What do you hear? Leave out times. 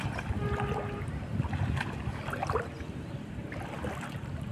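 Legs wading slowly through shallow, weedy water.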